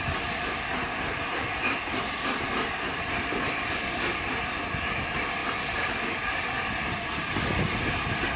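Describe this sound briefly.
Steam locomotive 60009, an LNER A4 Pacific, rolling slowly with a steady hiss of steam.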